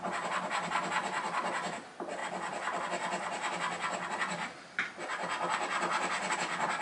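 A scratchcard's latex panel being scratched off in quick, rhythmic strokes, about six a second, in three bouts with brief pauses about two and five seconds in.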